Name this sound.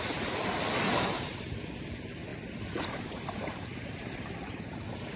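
ocean waves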